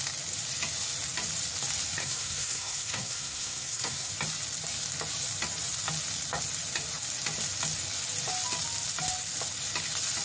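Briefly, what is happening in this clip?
Sliced onions and garlic sizzling in hot oil in a nonstick pan, stirred with a wooden spatula that scrapes and clicks against the pan now and then.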